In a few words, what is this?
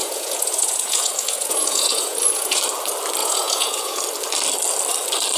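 rain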